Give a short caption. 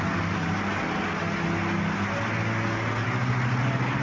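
Audience applauding loudly, a dense steady clapping that breaks in as the singing stops, with the orchestra's low sustained chords still sounding underneath.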